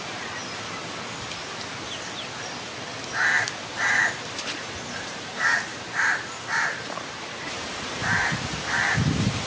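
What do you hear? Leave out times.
A bird calling outdoors in short, evenly spaced calls that come in runs of two to five.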